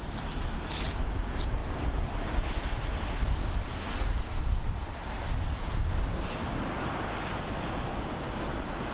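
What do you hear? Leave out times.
Wind blowing hard across the microphone: a steady, loud rush with a heavy low rumble.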